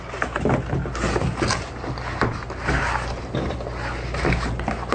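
Cardboard camera box and paper sleeve being handled: irregular rustles, scrapes and light knocks, over a low steady hum.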